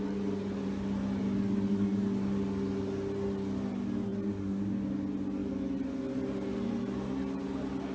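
Racing car engines running: a steady drone whose pitch rises and falls in places.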